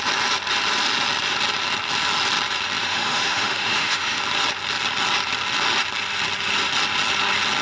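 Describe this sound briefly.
TIG welding arc burning on a piece of brass, fed from a small home stick welder through a TIG torch kit: a steady, loud crackling hiss with irregular pops.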